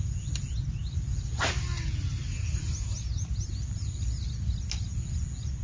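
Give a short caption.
Outdoor ambience of many small birds chirping over a steady low rumble.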